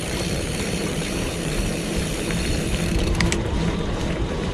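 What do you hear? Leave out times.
Mountain bike rolling down a loose gravel track.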